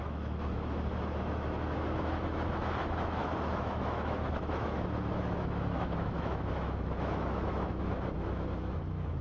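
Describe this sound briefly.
Suzuki SV650 V-twin engine running under way, its note shifting in steps several times.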